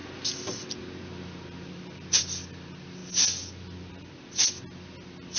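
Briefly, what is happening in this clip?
Air chuck on a compressed-air hose hissing in about eight short bursts as it is pressed onto the valve of a truck's air suspension bag to inflate it to about 40 psi.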